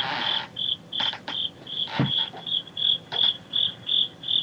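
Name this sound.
mobile phone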